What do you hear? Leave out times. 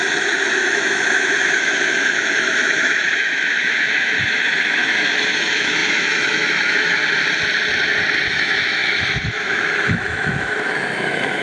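Underwater sound from a camera held under the sea while snorkelling: a steady rushing hiss of water with scattered low gurgles and pops.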